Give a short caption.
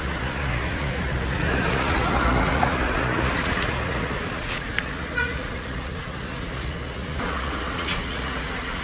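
Road traffic on a city street: passing cars over a steady low rumble.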